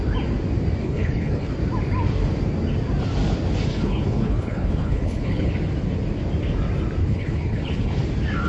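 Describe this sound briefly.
Outdoor ambience of birds chirping over a steady low rumble.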